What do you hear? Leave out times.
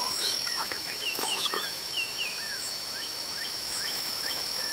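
A steady, high-pitched drone of insects.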